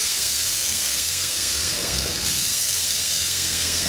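Steam locomotive venting steam: a loud, steady hiss with a low hum beneath it.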